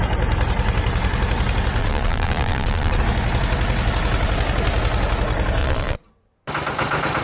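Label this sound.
tractor engine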